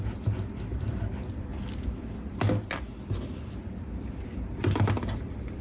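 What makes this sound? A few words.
scissors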